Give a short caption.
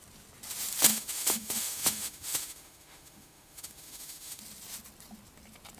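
Dry grass thatch rustling and crackling as it is handled and tied onto a bamboo roof frame.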